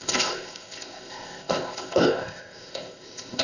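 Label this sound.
ladle and pan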